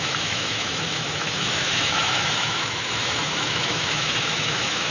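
Wet onion-and-spice paste sizzling steadily in hot mustard oil in a kadhai, just after it was added: the water in the raw paste frying off.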